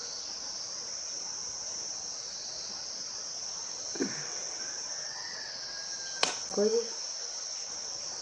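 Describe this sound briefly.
Steady high-pitched insect chorus, with a few light clinks of a steel spoon and fork against a plate.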